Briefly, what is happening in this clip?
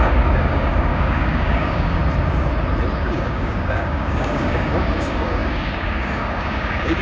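United Airlines Boeing 787-9 jet engines at takeoff thrust during the takeoff roll and lift-off: a deep rumble with a faint falling whine.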